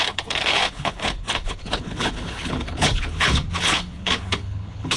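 Rigid insulation foam board scraping and squeaking against plywood and against other foam blocks as it is pushed down into a tight-fitting tunnel, in a run of irregular short scrapes.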